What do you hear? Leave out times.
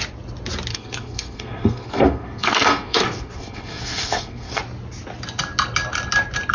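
Paintbrushes being picked out of a brush jar, their handles clicking and rubbing against each other and the jar in short scattered clatters.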